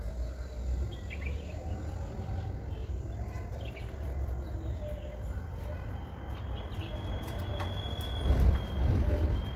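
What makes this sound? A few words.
skipping rope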